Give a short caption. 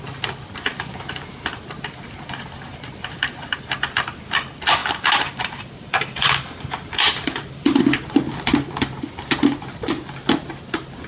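Small screwdriver backing the screws out of a plastic diffuser base: irregular light clicks, ticks and scrapes of the metal tip in the screw heads, with taps of the plastic housing being handled.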